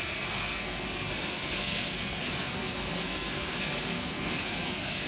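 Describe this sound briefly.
Dog-food production line machinery running: a steady, dense mechanical din of motors, fans and a rotating drum, with a couple of steady hum tones under it.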